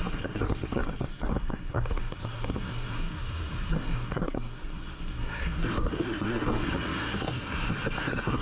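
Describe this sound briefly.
Honda 250 motocross bike engine heard from the rider's onboard camera, revving up and dropping back again and again as it rides round a dirt track. Wind rushes on the microphone and the bike clatters over the bumps.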